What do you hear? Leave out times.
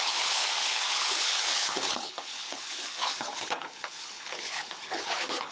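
A few quiet clicks and knocks.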